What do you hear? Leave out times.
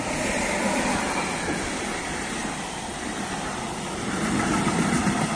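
Freight train passing close by.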